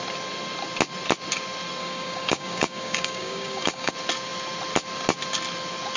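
Pneumatic brad nailer firing brads into thin plywood shingle strips: a run of sharp shots, mostly in pairs about a third of a second apart, coming roughly once a second.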